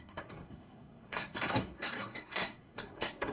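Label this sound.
wood file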